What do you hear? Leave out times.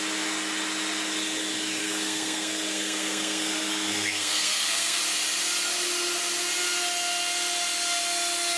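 Dust extractor running steadily.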